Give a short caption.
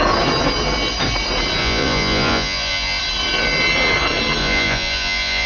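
Electric burglar-alarm bell ringing continuously.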